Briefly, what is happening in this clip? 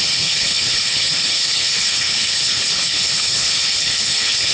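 Oxygen and MAP-Pro fuel torch burning with a steady, even hiss of the flame and gas flow.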